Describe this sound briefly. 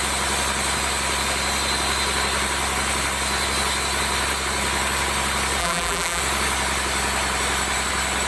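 Large band sawmill running steadily as its blade cuts lengthwise through a trembesi (rain tree) log: a loud, even machine drone with a constant thin whine.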